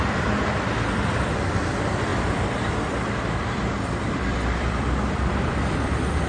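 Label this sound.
diesel engine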